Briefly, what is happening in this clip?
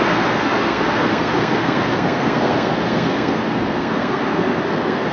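A steady roar of city street and construction-site noise that slowly fades.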